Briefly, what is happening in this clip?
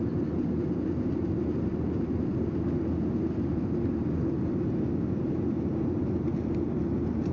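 Steady cabin noise of a Boeing 737-800 airliner in climb: jet engines and airflow making an even, low rushing hum that does not change.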